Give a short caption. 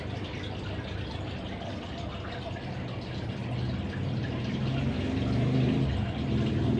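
Aquarium submersible water pump running with a steady low hum, over the trickle and drip of circulating water.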